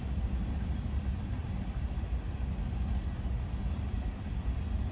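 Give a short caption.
Freight cars of a passing manifest train rolling over the rails: a loud, steady rumble of wheels on track.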